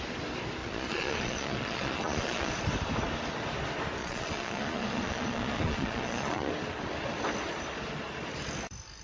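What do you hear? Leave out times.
Construction-site noise.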